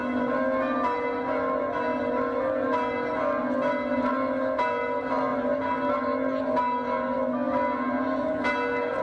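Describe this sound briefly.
Church bells pealing: many overlapping strikes that ring on and blend into a continuous, loud bell sound.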